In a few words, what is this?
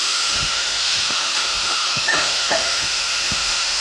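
breathing apparatus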